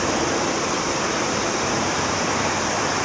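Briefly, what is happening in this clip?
CFM56-7B turbofan engines of a Boeing 737-800 freighter running at taxi power.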